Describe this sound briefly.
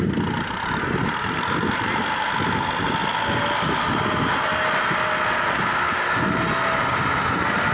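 Kubota M6040SU tractor's diesel engine running as the tractor drives across the rice stubble.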